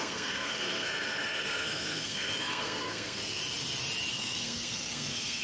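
Handheld angle grinder grinding the edge of a steel beam: a steady, loud grinding whose pitch wavers slightly as the disc bears on the metal.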